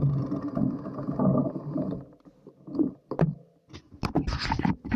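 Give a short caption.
Motorcycle engine running steadily under load while climbing a steep track.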